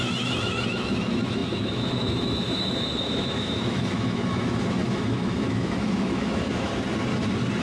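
London Midland Class 350 Desiro electric multiple unit running along a station platform: a steady rumble of wheels on the track. A thin high whine rises over it for about a second and a half, about one and a half seconds in.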